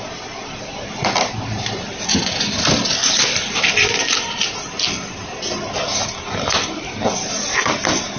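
Paper inserts and a plastic DVD case being handled: papery rustling and light clicks, with one sharp plastic snap near the end, the loudest sound, as the case is shut.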